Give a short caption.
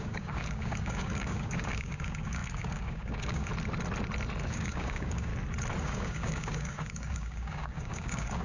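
Ripmo V2 mountain bike descending a steep, rough trail at speed: constant wind rumble on the camera microphone over a continuous rattle and clatter of tyres and bike over rocks and roots.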